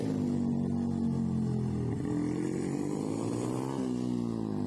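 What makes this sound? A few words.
motorcycle engine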